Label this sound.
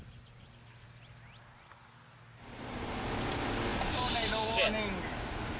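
car interior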